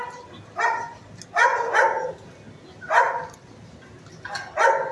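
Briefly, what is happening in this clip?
Dogs barking in an animal shelter's kennels: short barks again and again, in clusters with brief gaps between them.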